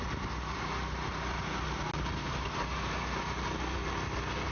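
A motor vehicle driving along a road: a steady, loud low engine drone with road and wind noise, heard from on board the moving vehicle.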